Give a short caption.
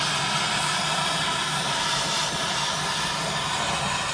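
Bernzomatic MAP-gas hand torch burning with a steady hiss as it heats cast-aluminium engine cases to brazing temperature.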